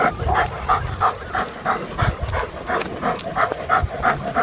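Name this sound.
dog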